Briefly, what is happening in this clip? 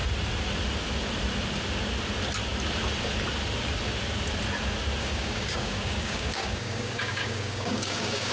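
A long-handled brass ladle scooping and pouring hot liquid in a large steaming stainless cooking pot.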